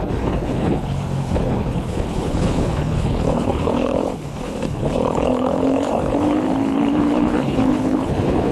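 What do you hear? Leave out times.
KTM enduro motorcycle engine under way off-road, revving up and dropping back repeatedly as the rider works the throttle and gears, with wind rushing over a helmet-mounted microphone.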